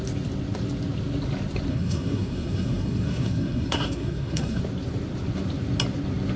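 Someone eating instant noodles from a bowl: quiet mouth sounds of eating, with a few sharp clicks of the utensil against the bowl in the second half, over a steady low hum.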